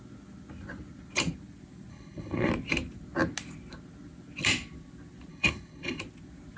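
Clicks and knocks from the front-panel control knobs of a 1955 DeVry wideband oscilloscope being turned and handled: about ten irregular sharp clicks, the loudest about two-thirds of the way through, over a faint steady hum.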